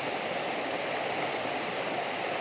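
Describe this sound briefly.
Steady rush of water from a small waterfall spilling into a rock pool, with faint voices under it.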